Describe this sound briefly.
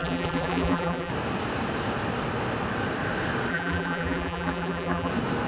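Running noise inside an N700-series Shinkansen motor car at speed.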